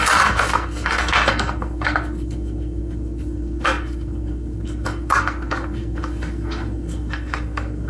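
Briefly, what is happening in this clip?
Puppy nosing and pawing at a plastic Dog Brick puzzle feeder, scattered clicks and knocks of its plastic sliders and pegs as she digs out kibble.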